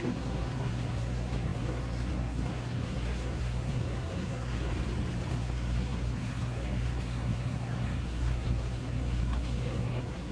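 Live fish tank's water circulation and aeration: a steady rush of running water over a low, constant pump hum.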